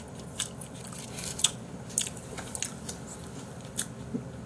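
A person chewing food close to the microphone, with a handful of short, wet mouth clicks and smacks spread through.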